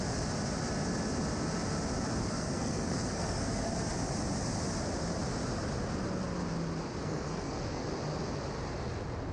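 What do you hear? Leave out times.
Onboard sound of a Spec Racer Ford Gen3 race car's four-cylinder engine at speed on track, under heavy wind rush: the engine note climbs slowly as the car pulls down a straight.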